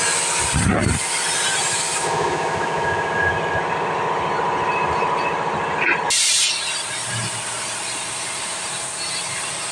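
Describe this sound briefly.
Compressed-air gravity-feed paint spray gun hissing steadily as top coat is sprayed.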